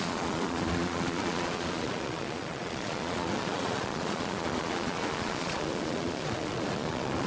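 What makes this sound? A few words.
ocean waves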